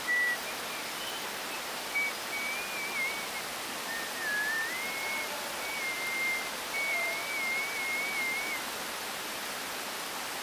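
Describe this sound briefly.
Steady rush of flowing water from a stream in the gorge.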